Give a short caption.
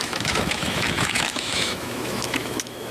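A folded sheet of paper being unfolded and handled close to a headset microphone.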